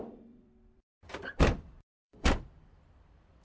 Peugeot 206 - Door Closing Ext
vehicle, peugeot, car, 207